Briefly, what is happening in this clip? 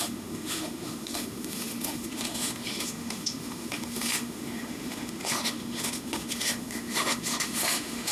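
Scissors cutting through thin cardboard: irregular snips and crunching, with a steady low hum underneath.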